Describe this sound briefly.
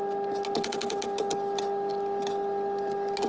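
Kitchen knife chopping vegetables on a plastic cutting board: scattered single knocks.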